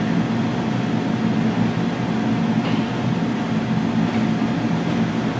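Steady mechanical hum with hiss, with a single faint click about three seconds in.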